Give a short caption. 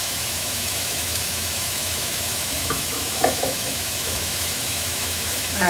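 Chicken and garlic frying in a sauté pan on a gas burner, a steady sizzle with a few sharp pops standing out through it.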